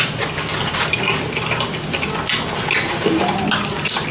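Close-up chewing of a mouthful of steak fried rice: wet mouth smacks and sharp clicks, about seven at irregular intervals.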